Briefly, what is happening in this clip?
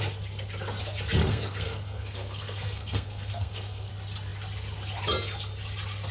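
Kitchen tap running into a sink while a knife and hands are washed under it, with a few knocks against the sink.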